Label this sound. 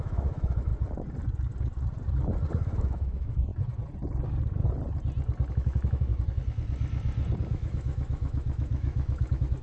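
motorcycle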